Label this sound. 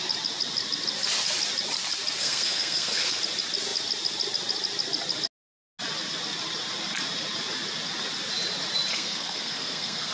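insects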